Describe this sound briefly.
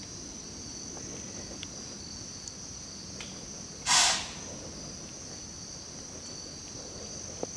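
Steady high-pitched chorus of insects, likely crickets, droning on two close pitches.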